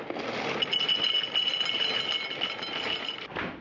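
Small electric kitchen appliance running at high speed, a steady high whine with hard contents clinking and rattling inside, switched on just after the start and stopping about three and a half seconds in.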